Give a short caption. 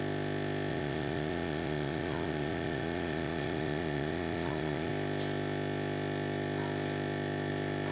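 Steady low hum of the aquarium's air pump, made of several fixed tones with no change, with a few faint soft ticks now and then.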